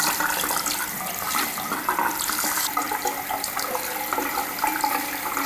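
Water running from an opened tap into a sink basin, a steady splashing rush with small irregular spatters, picked up close by a handheld recorder.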